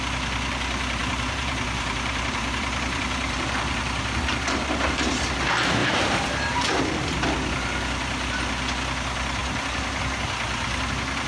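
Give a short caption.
Autocar Xpeditor front-loader garbage truck running.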